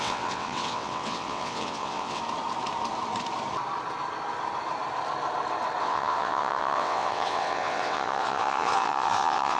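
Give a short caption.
Soundtraxx Econami sound decoder playing a Class 31 diesel engine through the small speaker of a Hornby OO gauge model locomotive as it runs with a freight train.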